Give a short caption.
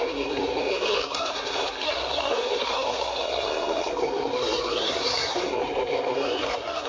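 A CROSS RC KrAZ-260 radio-controlled scale truck's motor and drivetrain whirring steadily as it drives through muddy water.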